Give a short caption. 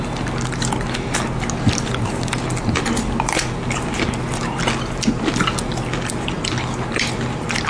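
Close-up mouth sounds of people eating frozen kulfi ice cream bars on sticks.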